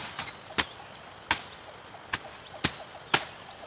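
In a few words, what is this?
machete chopping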